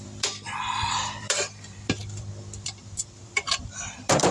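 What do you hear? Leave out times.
Irregular metallic clinks, knocks and scrapes of a motorcycle tire being pried off its wheel rim by hand, with a steady low hum underneath.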